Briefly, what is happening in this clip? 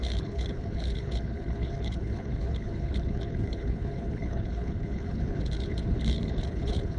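Wind buffeting the microphone and tyre rumble of a bicycle riding on a paved bike path, a steady noise with a deep low rumble.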